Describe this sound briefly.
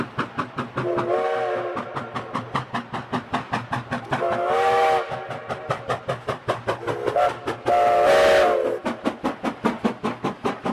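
New York, Susquehanna & Western No. 142 steam locomotive passing with passenger cars, its exhaust chuffing in a fast, steady rhythm.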